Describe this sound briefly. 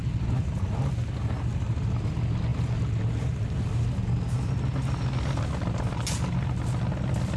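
Formula Offroad car's engine running as the car comes down a steep sand slope.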